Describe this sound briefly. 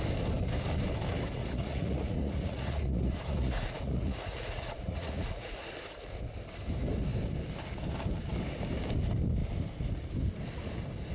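Sled runners rumbling and scraping over groomed snow, with wind on the microphone, heard muffled. Patchy, with dips and a few knocks, while the sled runs slowly.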